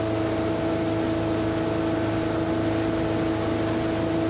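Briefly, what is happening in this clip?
Bayliner 1750 runabout's engine running steadily while the boat is underway, with wind and water rush.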